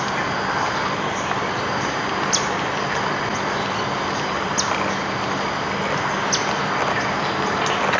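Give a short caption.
Tropical garden ambience: insects hum steadily.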